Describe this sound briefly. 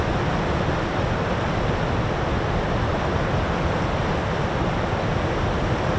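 Steady, even rushing background noise with no bird calls in it.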